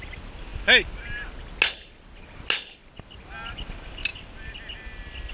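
Two shotgun shots fired a little under a second apart, each a sharp crack with a short ringing tail.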